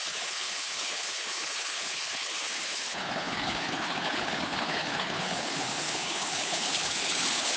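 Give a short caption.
Small rocky waterfall.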